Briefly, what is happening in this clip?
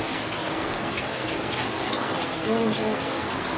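Pieces of fish sizzling steadily as they fry in oil in a pan, with scattered sharp clicks as a metal spatula turns them.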